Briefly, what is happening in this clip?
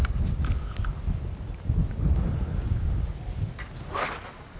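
Low wind rumble on the microphone.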